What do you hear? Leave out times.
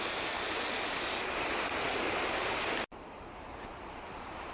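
Steady rush of running river water.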